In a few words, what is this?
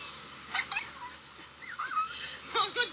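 dog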